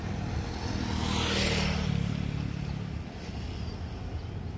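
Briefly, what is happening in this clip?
Diesel locomotive approaching.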